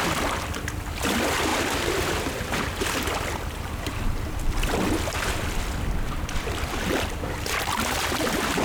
白沙港, Beigan Township - In the dock
In the dock, Windy, Tide
Zoom H6 XY